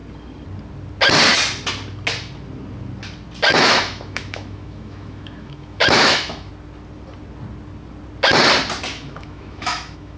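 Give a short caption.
G&G GR4 G26 pneumatic-blowback airsoft electric gun firing single semi-auto shots through a chronograph.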